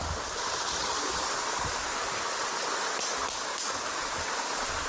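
Stream water running steadily, with three short sharp clicks about three seconds in.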